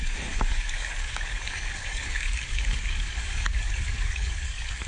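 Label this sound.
ocean water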